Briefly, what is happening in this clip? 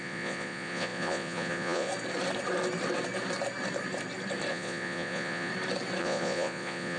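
Hand immersion blender running at high speed down in a plastic container of water, a steady motor whine with the water churning and occasional sharp clicks. It is mixing sodium alginate and sodium citrate into the water to make an alginate bath for spherification.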